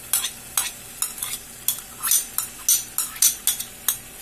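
A metal ladle clinks and scrapes against a small glass bowl and the aluminium cooking pot while fenugreek leaves are knocked out of the bowl, giving about a dozen sharp, irregular clicks. A faint steady hum runs underneath.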